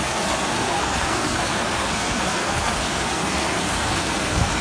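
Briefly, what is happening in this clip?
Steady rushing wind on the microphone: an even hiss with an unsteady low rumble underneath.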